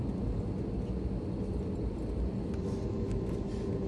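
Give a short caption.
Airliner cabin noise: a steady low rumble from the engines and airframe, with scattered light clicks and rattles.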